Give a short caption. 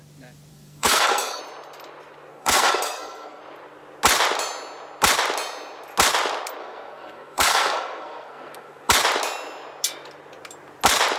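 Ruger LCP II .22 LR pistol firing single shots, each a sharp crack with a short echo.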